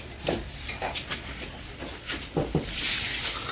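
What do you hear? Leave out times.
Scattered light clinks and knocks of engine parts and hand tools being handled while an engine is reassembled.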